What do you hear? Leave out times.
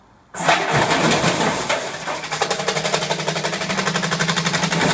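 Front-loading washing machine running a spin on a trampoline, its drum motor running while the stripped cabinet bangs, rattles and clatters as it bounces and tips.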